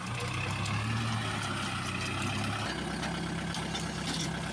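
Tractor diesel engine running steadily while its rear rotary tiller churns through flooded paddy mud. The engine note changes about three seconds in, and a couple of short sharp knocks come near the end.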